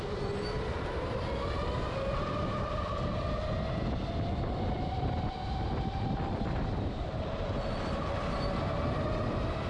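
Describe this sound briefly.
Electric go-kart's motor whining, its pitch rising and falling with speed, over a steady rumble of tyre and chassis noise.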